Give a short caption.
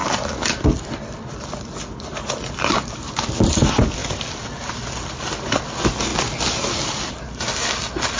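Plastic shrink wrap being torn and peeled off a cardboard box: irregular crinkling and tearing with many sharp clicks.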